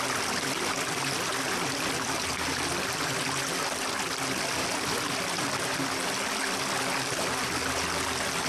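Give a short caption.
Steady rushing noise like running water, unchanging throughout, with two faint steady low hum tones beneath it: the masking sound bed of a subliminal audio track.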